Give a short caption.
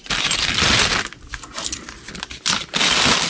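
Plastic zip-lock bag full of coins crinkling as it is handled, with the coins and other small metal finds clinking together in irregular bursts.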